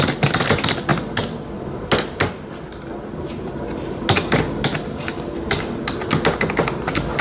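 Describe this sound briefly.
Typing on a computer keyboard: quick runs of keystrokes broken by short pauses.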